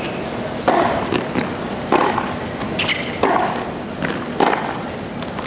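Tennis rally on a hard court: a string of sharp racquet hits and ball bounces, about one a second.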